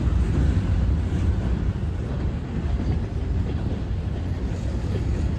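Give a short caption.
Loaded hopper cars of a stone freight train rolling past at a grade crossing: a steady, heavy, low rumble of steel wheels on the rails that keeps on without a break.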